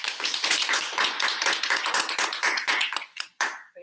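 Small audience applauding, a dense run of hand claps that dies away near the end.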